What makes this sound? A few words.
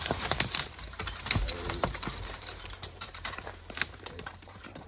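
horse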